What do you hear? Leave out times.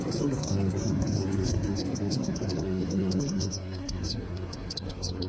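Surf washing around the legs and wind on the microphone.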